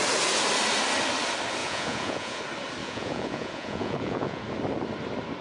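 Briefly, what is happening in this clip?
Boeing 767-300 airliner's jet engines on landing approach, passing low overhead: the engine noise swells to its loudest.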